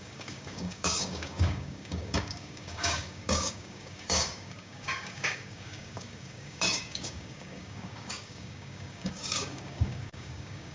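A metal spoon stirring cooked vermicelli upma in a stainless steel pan, scraping and clinking against the pan's sides at irregular moments; the loudest is a sharp knock a little under four and a half seconds in.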